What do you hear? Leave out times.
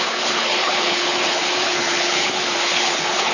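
John Deere 7450 self-propelled forage harvester chopping grass for silage, with tractors pulling trailers alongside: engines running under load with a wavering, whining note.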